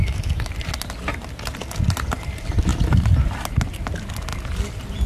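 Small plastic sauce sachets being torn open and squeezed by hand: scattered sharp crinkles and clicks, with some low bumps of handling. A bird chirps a quick run of notes at the very start.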